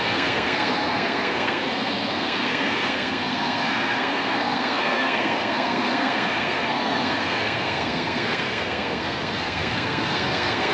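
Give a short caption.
Container freight train approaching and growing steadily louder.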